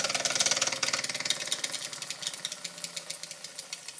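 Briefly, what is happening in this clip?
Mamod SE2 toy live-steam engine running: steam hissing with a fast, even ticking from its single oscillating cylinder.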